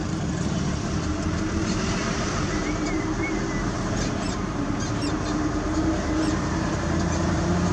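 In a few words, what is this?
diesel engine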